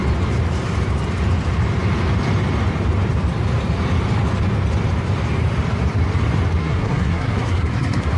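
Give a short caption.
Cars of a passing CSX freight train rolling by, a steady low rumble of steel wheels on rail.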